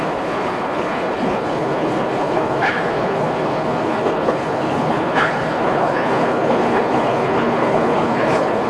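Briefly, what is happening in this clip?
Steady mechanical din of a car-factory assembly line.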